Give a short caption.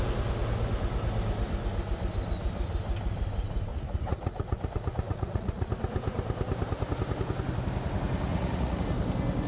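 Lanz Bulldog D6516's single-cylinder two-stroke engine running under load with a steady, even beat while driving a flail mulcher.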